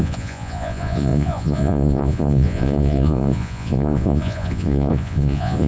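Indistinct voices of people calling at a distance, over heavy, irregular low thumps and rumbling.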